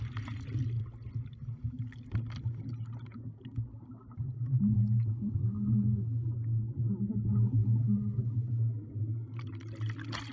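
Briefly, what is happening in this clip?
Muffled, rumbling underwater noise and bubbling, heard as a camera records beneath the surface of a swimming pool.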